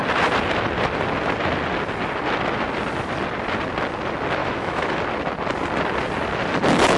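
Wind buffeting the microphone on a motorboat under way, over the steady rush of the boat's engine and water. The wind noise gets louder near the end.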